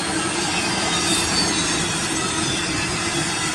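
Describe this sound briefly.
Intermodal freight cars carrying trailers and containers rolling past on steel rail: a steady rumble and rattle of wheels and cars.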